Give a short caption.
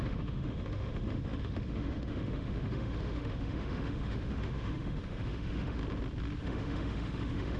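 Steady wind rushing over the microphone of a camera riding on a bicycle, over a continuous low rumble from the tyres rolling on brick paving, with fine rapid patter from the joints between the bricks.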